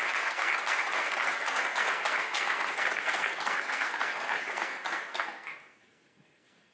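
Audience applauding, many people clapping together, dying away about five and a half seconds in.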